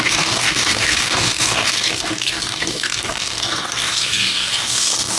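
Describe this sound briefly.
Water running from a hand-held shower hose and splashing over a wet cat in a grooming tub.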